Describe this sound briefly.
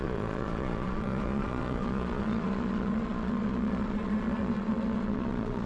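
Rally car engine running hard, heard from inside the cockpit.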